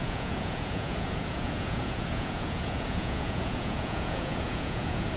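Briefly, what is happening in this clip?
Steady rush of Niagara's Horseshoe Falls: a loud, even wash of falling water with a deep low rumble, unchanging throughout.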